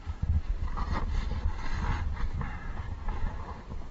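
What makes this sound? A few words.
snowboard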